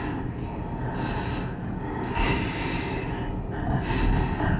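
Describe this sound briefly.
Heavy, gasping breaths, about eight of them at irregular spacing, over a low steady rumble.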